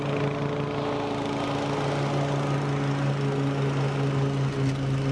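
Toro TimeMaster 30-inch walk-behind mower's Briggs & Stratton engine running steadily while the mower cuts grass.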